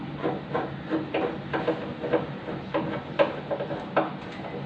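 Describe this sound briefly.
Screwdriver tightening the mounting screws of a kitchen chimney's blower motor.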